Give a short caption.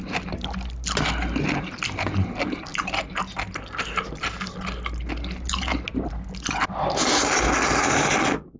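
A person eating gochujang-stew ramen close to the microphone: steady wet chewing and smacking clicks, broken by four loud slurps.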